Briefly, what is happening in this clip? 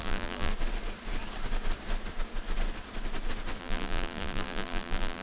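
Rapid, near-continuous clicking of a computer mouse button as stitch points are placed one after another in embroidery digitizing software.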